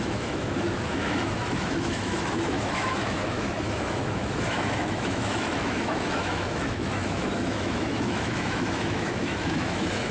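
Coal hopper cars of a freight train rolling past: a steady noise of steel wheels on rail, with occasional clicks.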